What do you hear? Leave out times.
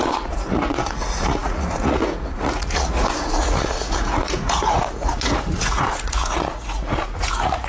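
Close-miked crunching and chewing as a person bites off and chews pieces of a brittle blue crystalline sweet slab, with sharp, crackling crunches close together.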